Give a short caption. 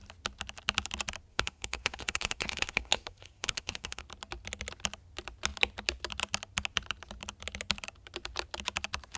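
Keychron K8 Pro mechanical keyboard with Gateron G Pro Red linear switches and PBT double-shot keycaps, typed on at a brisk steady pace: a dense run of key clacks broken by a few short pauses.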